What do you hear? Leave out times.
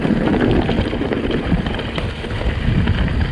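Mountain bike riding downhill on a dirt singletrack strewn with pine needles and volcanic rock. The tyres roll with a continuous noise, and frequent rattles and knocks from the bike come as it goes over bumps.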